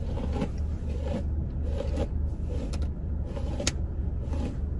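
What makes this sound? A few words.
hair brushing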